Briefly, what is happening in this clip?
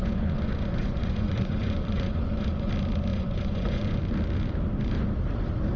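Steady wind and road rumble on the microphone of a bicycle-mounted camera while riding, with scattered light knocks from the bike going over bumps.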